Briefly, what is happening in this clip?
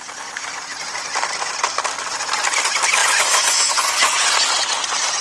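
Toy-grade RC off-road buggy driving over loose gravel.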